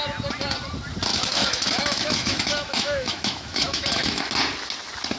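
Electrical fire crackling and popping in a dense, irregular run of sharp pops, starting about a second in, with faint voices underneath.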